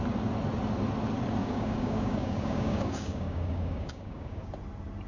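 7-Eleven Slurpee machine dispensing green slush into a cup: a steady hiss over a low machine hum, easing off about three seconds in.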